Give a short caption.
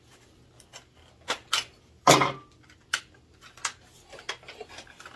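Plastic clicks and knocks from handling a large plastic toy starship while pulling its rear landing gear out.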